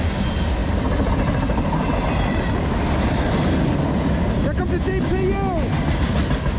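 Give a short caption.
Freight cars of a CSX manifest train (tank cars, boxcars, lumber flatcars) rolling past on steel wheels: a loud, steady rumble with clickety-clack from the rail joints.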